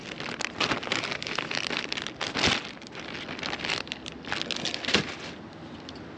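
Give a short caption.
Clear plastic zip-top storage bag crinkling and rustling as it is handled, its zip seal being pulled open, in irregular crackles.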